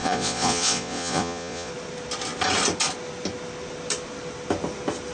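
Parts of a Ryobi 9-inch band saw clicking and knocking as they are fitted and handled, a scatter of sharp taps with the loudest clatter about two and a half seconds in.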